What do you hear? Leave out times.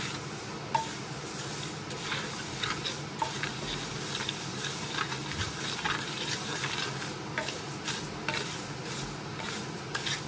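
Food sizzling in a pan or pot while being stirred, with frequent light clicks of the utensil against it.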